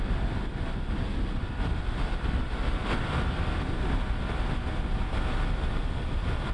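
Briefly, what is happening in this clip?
Yamaha sport motorcycle under way with wind noise over the microphone.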